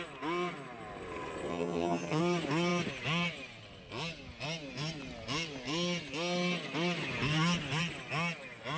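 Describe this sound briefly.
Losi MTXL 1/5-scale monster truck's two-stroke petrol engine running.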